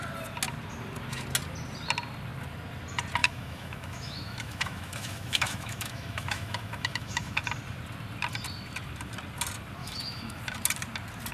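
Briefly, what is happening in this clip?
Thin wire being wrapped and twisted around split bamboo slats: scattered small clicks and ticks of wire and dry bamboo being handled, over a steady low hum.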